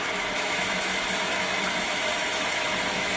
Sound effects > Objects / House appliances
A sink faucet turning on, running and turning off. Airy hiss left and water run right.